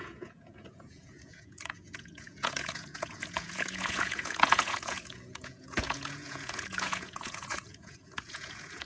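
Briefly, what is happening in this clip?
Hands crumbling sandy, dusty lumps in a plastic tub of water. The sound is wet crunching and splashing in irregular bursts with short lulls.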